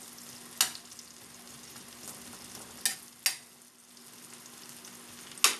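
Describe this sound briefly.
Sliced onion and garlic sizzling gently in butter and oil in a wok over low heat.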